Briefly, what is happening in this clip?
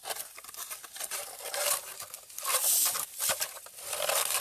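Hand ice auger cutting and scraping through ice, with crunching clicks and several longer grinding surges as the hole is widened, while broken ice crunches and shifts.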